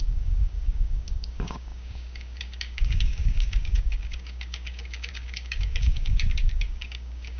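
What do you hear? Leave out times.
Typing on a computer keyboard: scattered, irregular key clicks.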